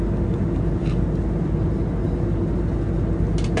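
Steady drone of an airliner cabin in flight, with a few light clicks about a second in and near the end.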